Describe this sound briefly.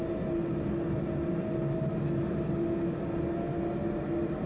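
Inside an Auckland AM class electric multiple-unit train running steadily through a tunnel: a constant rumble with a steady hum and a higher whine that drifts slightly in pitch.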